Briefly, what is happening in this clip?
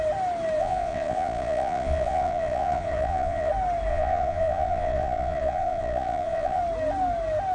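A siren.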